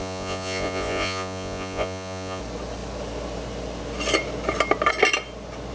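Steel flex plate clinking and scraping against the torque converter as it is turned by hand to line up the bolt holes: light metal clinks in two clusters, with two sharp clinks near the end.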